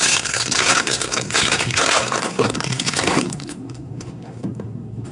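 Foil Pokémon card booster pack wrapper crinkling and crumpling in the hands for about three and a half seconds, as the pack is being handled and opened.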